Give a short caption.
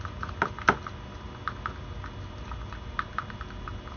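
A small spatula stirring sticky slime mixture of glue and paint in a plastic jar: quiet, irregular little clicks and taps against the jar.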